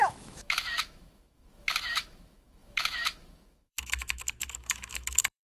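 Camera shutter clicks: three single shutter sounds about a second apart, then a rapid burst of shutter clicks lasting about a second and a half that cuts off abruptly.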